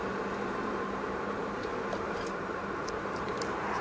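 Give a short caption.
Steady engine and road noise inside a moving vehicle's cab, with scattered light clicks and rattles.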